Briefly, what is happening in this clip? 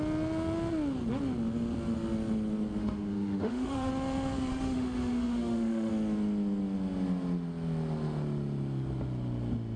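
Kawasaki Z1000 R inline-four motorcycle engine running under way, heard from the rider's seat.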